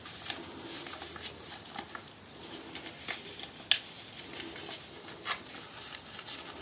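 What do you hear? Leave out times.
A sheet of A4 paper being folded and creased by hand: faint rustling and rubbing, with frequent small crackles and ticks as the folds are pressed.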